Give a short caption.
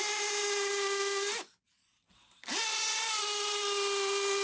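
Cordless drill with a masonry bit boring a wall-plug hole into masonry, run in repeated start-stop bursts. Its motor gives a steady whine.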